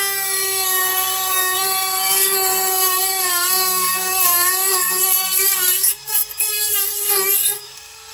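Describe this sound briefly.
Dremel rotary tool running at high speed, shaving off a small corner of the panel around the live well controls.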